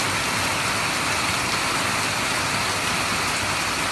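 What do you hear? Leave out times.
Heavy rain falling on a car's roof and windscreen, heard from inside the moving car as a steady hiss.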